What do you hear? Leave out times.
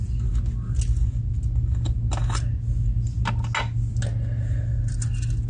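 Small clear plastic bead jars clicking and tapping as they are handled in a plastic bead storage case.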